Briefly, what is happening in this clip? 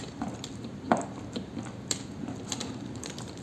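Mouth sounds of biting and chewing chunks of Cambrian clay coated in wet clay paste: irregular sharp clicks and bites, sometimes several in quick succession, over a steady low hum.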